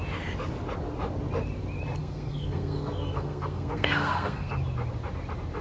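Golden retriever panting close to the microphone.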